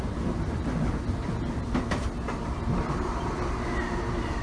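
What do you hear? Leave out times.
Onboard running sound of an MTR East Rail Line MLR electric train.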